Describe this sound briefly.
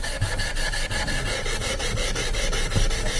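Steel wool scrubbing the corroded brass body of an old kerosene lamp: a steady, fast scratchy rubbing of many short strokes, scouring off rust and corrosion.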